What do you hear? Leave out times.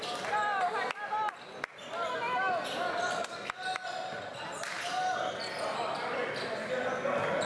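Crowd and players' voices chattering in a large, echoing gymnasium, with a basketball bouncing on the hardwood floor now and then.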